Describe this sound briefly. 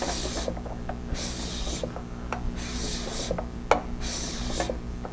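Curtiss OX-5 V8 aircraft engine being turned over slowly by hand: its exposed valve gear clicks and clacks as the springs, pull tubes and followers work.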